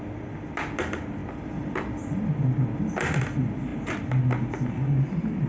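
Scattered sharp plastic clicks and knocks from a plastic water cooler jug being handled, its swing handle and flip-top lid clacking, starting about half a second in.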